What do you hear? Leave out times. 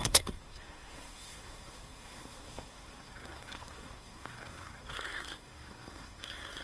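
Black domestic cat purring steadily, close to the microphone, while being stroked.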